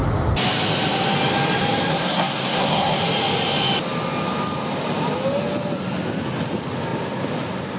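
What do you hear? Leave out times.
Jet airliner engines running at high power with the rushing roar of jet blast. It comes in several pieces that change abruptly, with a faint engine whine heard in places.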